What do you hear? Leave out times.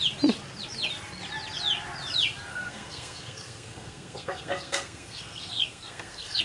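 Chicks peeping steadily, a quick run of short, high, falling cheeps, with a few soft knocks in between.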